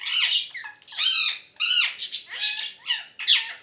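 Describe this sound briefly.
Rose-ringed parakeet squawking angrily: rapid runs of harsh, shrill squawks in clusters, broken by a couple of short pauses.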